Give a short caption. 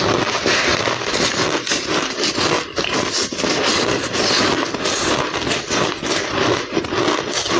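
Close-up biting and chewing of finely blended white ice: a dense, continuous run of rapid crisp crunches and crackles.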